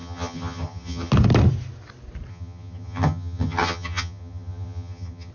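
Handling noise from a phone being moved and propped in place: a heavy thump about one and a half seconds in, then a few lighter knocks.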